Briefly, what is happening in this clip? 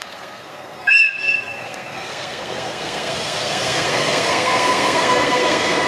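Freight train hauled by an EH500 electric locomotive passing with a long string of tank cars.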